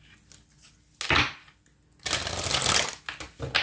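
A deck of tarot cards being shuffled by hand in two quick rattling bursts, after a sharp knock about a second in.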